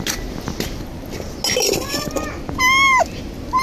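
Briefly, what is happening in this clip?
Tabby kittens meowing.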